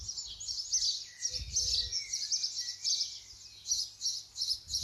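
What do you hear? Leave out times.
English birdsong.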